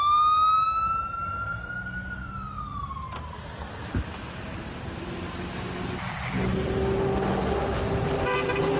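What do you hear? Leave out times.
Fire truck siren wailing in rising and falling sweeps.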